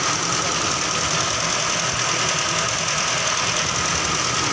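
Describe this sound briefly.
Toyota 5K four-cylinder pushrod engine running steadily on its first start after an oil change and valve adjustment.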